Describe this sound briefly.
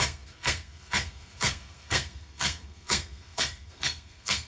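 Hammer striking a rivet on a pair of small tongs against an anvil, peening the rivet head.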